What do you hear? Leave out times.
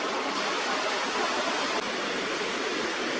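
Small waterfall pouring over a rubber weir.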